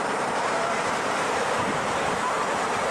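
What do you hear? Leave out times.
North Sea surf breaking and washing up over wet sand and pebbles, a steady rush of waves.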